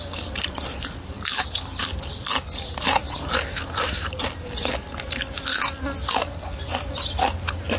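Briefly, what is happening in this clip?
Close-miked, open-mouthed eating of spicy Thai seafood salad.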